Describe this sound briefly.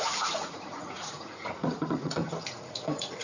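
Frigidaire refrigerator's door water dispenser running into a measuring pitcher.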